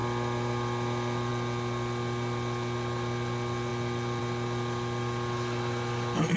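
Steady electrical mains hum, with a short cluster of sharp knocks or clatter near the end.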